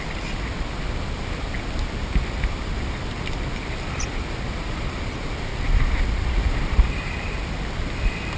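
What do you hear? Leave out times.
Wind buffeting the microphone over water lapping against a kayak's hull.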